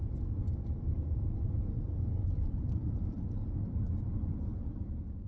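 Steady low rumble of a moving car heard from inside the cabin, road and engine noise, fading out near the end.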